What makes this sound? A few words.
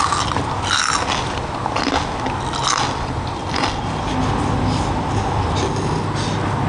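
food preparation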